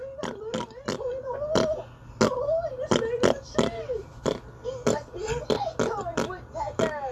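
A person beatboxing into a handheld microphone: quick mouth pops and clicks about three a second, mixed with short wavering hummed vocal sounds.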